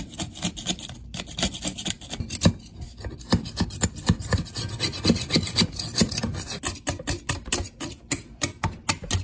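A hand-held blade scraper scraping flaking paint and rust off an old vise, in quick, short, irregular strokes, several a second.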